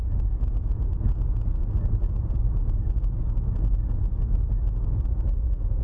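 Steady low drone of road and engine noise inside a moving car, picked up by a dashboard camera's microphone at highway speed.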